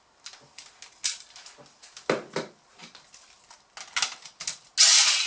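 Small clicks and taps of screws and the bit being handled on a laptop's plastic case, with a duller knock about two and a half seconds in. About five seconds in there is a short, loud whirr from the electric screwdriver.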